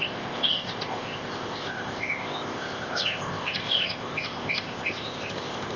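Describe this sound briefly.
Small songbirds chirping and singing in short, scattered high calls over a steady rush of wind through foliage.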